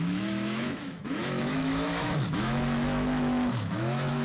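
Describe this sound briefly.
Mega truck's supercharged alcohol-burning engine revving hard.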